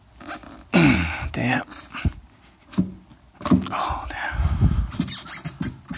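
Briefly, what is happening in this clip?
A heavy sealed lead-acid battery being wrenched out of a speaker's wooden battery compartment against double-sided tape: irregular scrapes, knocks and ripping.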